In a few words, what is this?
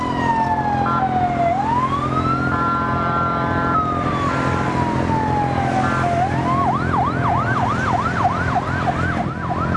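siren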